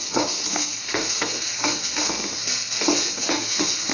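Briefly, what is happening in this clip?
Chopped onion, shallots, tomato, green chillies and soy chunks sizzling in oil in a metal pan while a spatula stirs and scrapes them in quick, repeated strokes.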